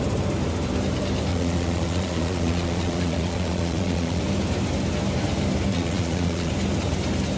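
Gill 961 combine harvester running steadily with a heavy, even engine drone while its unloading auger empties wheat from the grain tank into a trolley.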